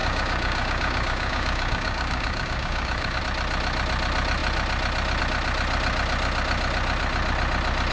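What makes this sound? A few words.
truck engine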